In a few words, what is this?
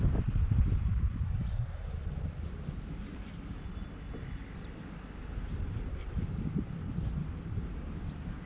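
wind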